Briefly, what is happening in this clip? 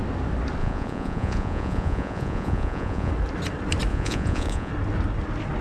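E-bike riding at speed: steady wind rush over the microphone and tyre noise, with the electric motor's whine slowly rising in pitch as the bike gathers speed.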